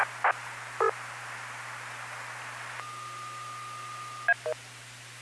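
DTMF touch-tone control tones sent over a ham radio link to command a remote base station: two short tone bursts in the first second, then steady radio hiss. About three seconds in a single steady beep sounds for a second and a half, followed by a few short tone chirps.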